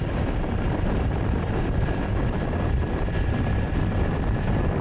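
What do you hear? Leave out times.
Motorbike riding steadily along a road: a continuous engine drone mixed with wind rushing past.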